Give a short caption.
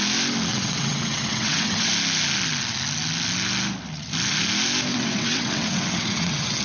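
Several demolition derby car engines revving up and down over and over, overlapping one another, over a dense, steady rushing noise.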